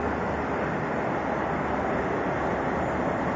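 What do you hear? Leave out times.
Steady rumble and rushing hiss inside a moving Roosevelt Island Tramway aerial cable car cabin as it travels along its cables.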